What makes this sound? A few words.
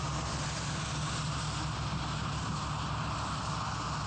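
loader engine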